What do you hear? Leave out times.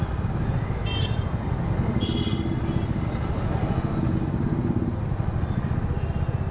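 A vehicle's engine running steadily while driving in traffic, with road noise.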